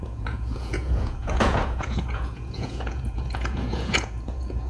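A man chewing a mouthful of smoked chuck roast: soft, wet mouth sounds and smacks, the loudest about one and a half seconds in and again just after four seconds.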